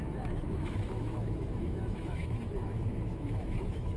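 Steady low rumble of a car moving at speed, heard from inside the cabin, with a person's voice over it.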